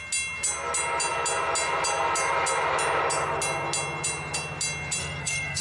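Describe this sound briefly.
Grade-crossing bells ringing in a steady rapid rhythm as an approaching EMD F59PHI passenger locomotive sounds its horn in several blasts.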